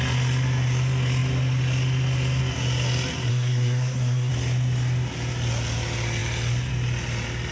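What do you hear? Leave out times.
Oliver 77 Row Crop tractor's six-cylinder engine pulling a weight-transfer sled under load. It runs steadily at a lower pitch.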